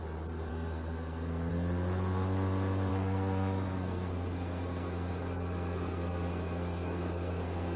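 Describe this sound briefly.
Polaris RZR S side-by-side engine driving on a road, picked up by a microphone on the hood.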